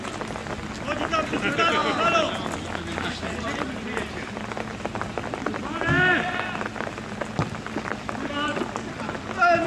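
Rain falling, with many small drop ticks close to the microphone, and short voices calling out now and then across the pitch, the loudest call about six seconds in.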